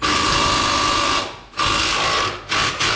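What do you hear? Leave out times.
Cordless electric ratchet running in about five short trigger bursts, a whine with a rapid rattle, loosening the bolts of a frame bracket under the truck.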